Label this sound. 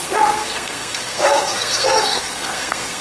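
dog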